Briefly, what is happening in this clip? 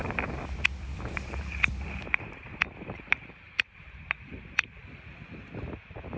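Hammer tapping a stone nodule to split it open and expose the ammonite inside.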